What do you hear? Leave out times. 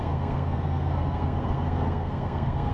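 Cockpit noise of a T-10M light aircraft on final approach: a steady rush of air with a low drone that drops in pitch in a few steps as the plane descends toward the grass.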